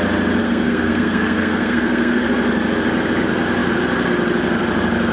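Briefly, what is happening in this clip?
2013 Harley-Davidson Night Rod Special's liquid-cooled Revolution V-twin, fitted with a Vance & Hines exhaust, idling steadily just after being started.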